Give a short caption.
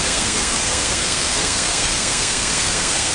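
Steady static hiss, even and unchanging throughout, with no other sound on top.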